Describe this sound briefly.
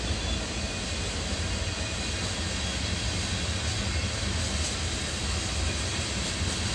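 Freight cars of a passing train rolling along the rails: a loud, steady rumble of wheels on track.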